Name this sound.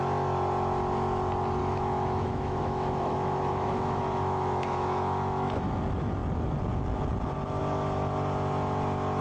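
boat engine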